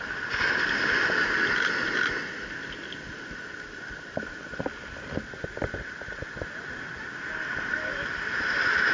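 Small ocean waves breaking and washing up the beach, swelling twice, about half a second in and again near the end. A few light clicks come in the middle, from handling of the camera.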